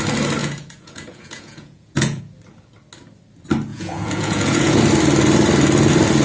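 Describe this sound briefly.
Sewing machine stitching a pocket flap along its buckram lining, in three runs.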